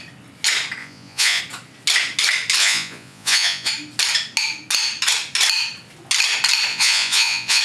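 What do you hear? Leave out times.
A class of children tapping rhythm sticks in repeated rhythm patterns.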